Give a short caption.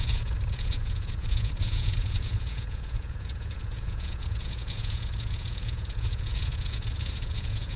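Motorcycle engine running while riding, with road and wind noise.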